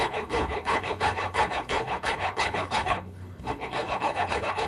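A small hand rasp rasping the edge of a wooden strip in quick, short, rhythmic strokes, several a second, with a brief pause just after three seconds in.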